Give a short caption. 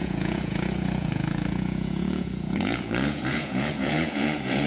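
Yamaha YFZ450 quad's single-cylinder four-stroke engine revving up and down over and over as the quad is spun in circles.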